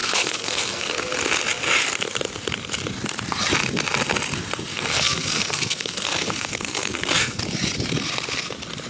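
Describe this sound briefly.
Hockey skate blades scraping and carving across hard outdoor ice, heard close to the ice as a continuous crackling hiss that swells and dips with the strides.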